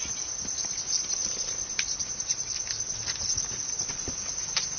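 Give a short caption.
Crickets chirping in a steady, high-pitched, continuous trill, with a few sharp clicks or taps on top.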